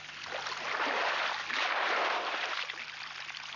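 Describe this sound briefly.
Water being bailed out of a swamped wooden boat with a plastic bucket and poured over the side.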